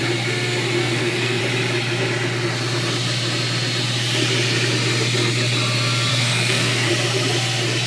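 MakerBot Replicator 2 3D printer running mid-print: a steady hum from its cooling fans, with the stepper motors sounding short tones that change pitch as the print head moves.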